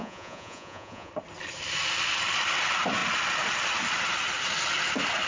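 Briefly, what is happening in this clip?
Spatula clicking against a frying pan of onion-tomato masala.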